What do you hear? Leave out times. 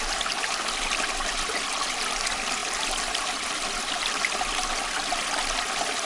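A small stream flowing, its water running over and splashing between rocks in a steady, even rush that never breaks off or changes.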